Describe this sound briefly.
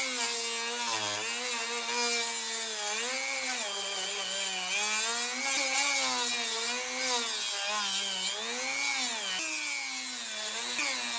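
Dremel rotary tool with a sanding drum grinding out the metal exhaust flange opening of an expansion chamber. Its motor whine keeps dipping and rising in pitch as the drum is pressed into the metal and eased off.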